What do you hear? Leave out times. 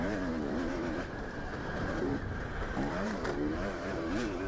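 Two-stroke dirt bike engine heard from the rider's own bike at speed on a motocross track, revving up and dropping back over and over as the throttle is worked and gears change. A heavy low wind rumble on the microphone runs beneath it.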